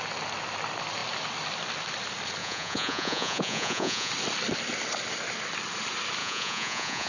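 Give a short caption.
Steady rushing hiss like running water or wind on the microphone.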